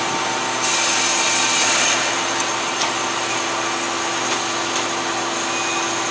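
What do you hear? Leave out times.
DoALL DC-800NC horizontal band saw running its blade through solid steel.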